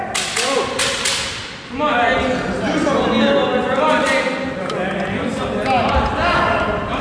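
Indistinct voices of coaches and spectators calling out in a gymnasium, with a quick run of four sharp smacks between about a half and one and a half seconds in.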